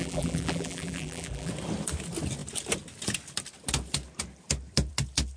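Wind noise on the microphone, then from about halfway a quick run of sharp knocks and taps, several a second, with dull thumps beneath them.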